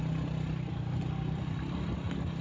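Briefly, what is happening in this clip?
A motor vehicle's engine running steadily while on the move, with a few sharp clicks and rattles from the ride.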